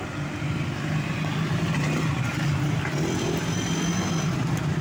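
Road traffic: cars and motorcycles driving past, with a steady low engine hum and tyre noise that grows a little louder after the first second.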